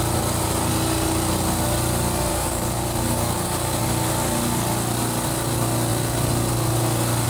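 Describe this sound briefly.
Supermarket refrigeration rack's bank of semi-hermetic compressors running: a loud, steady mechanical hum with an even hiss over it.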